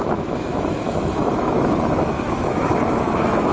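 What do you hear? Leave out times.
Dassault Falcon 8X's three turbofan engines running loud in a steady jet rumble as the trijet lands and rolls out down the runway.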